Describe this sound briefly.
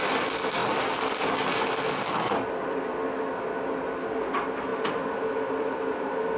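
Electric arc welding on galvanized C-profile steel.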